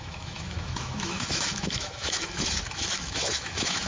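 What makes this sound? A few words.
footsteps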